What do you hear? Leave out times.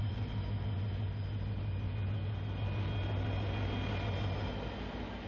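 Passenger train passing, led by a KiwiRail DFB-class diesel locomotive.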